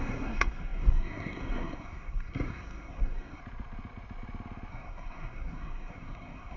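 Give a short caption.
Off-road dirt bike engine revving up and easing off over and over as the bike is ridden slowly over a rocky trail. Several sharp knocks and some clatter come from the bike striking rocks.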